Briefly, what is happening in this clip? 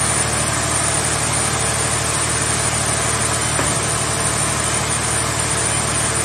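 Hydraulic power unit of a mobile scrap car baler running steadily with a deep, even hum as the grab arm is worked.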